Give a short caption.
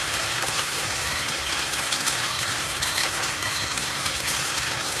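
Corn cheese, soaked corn kernels topped with shredded mozzarella, sizzling and bubbling steadily in a small square pan with fine crackling, as the cheese begins to melt.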